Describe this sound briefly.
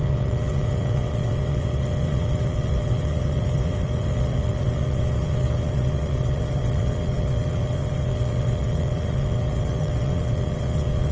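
Steady electric hum of a small saltwater aquarium's homemade protein skimmer pump running, with a faint hiss of the fine air bubbles it pours into the tank.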